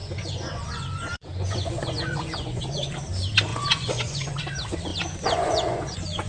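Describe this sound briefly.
Backyard poultry flock of chickens, guineafowl and a turkey clucking and chirping at feeding time, with many short, high calls overlapping.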